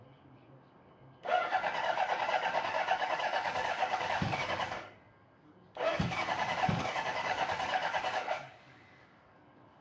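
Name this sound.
motorcycle starter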